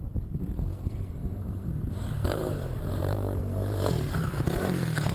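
Honda CRF450R dirt bike's single-cylinder four-stroke engine coming closer, its revs rising and falling as the rider works the throttle. The engine becomes clear about two seconds in, over a low rumble of wind on the microphone.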